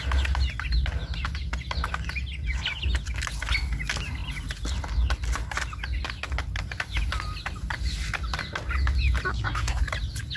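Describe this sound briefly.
Young chickens clucking softly while pecking grain from a shallow feed pan, with many quick, sharp clicks of beaks striking the pan and grain. A steady low rumble runs underneath.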